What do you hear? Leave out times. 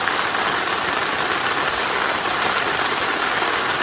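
Steady rain falling, an even hiss with faint scattered drop ticks, unchanging throughout.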